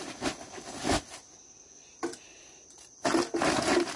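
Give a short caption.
Irregular bursts of rustling and crinkling from things being handled, stopping and starting.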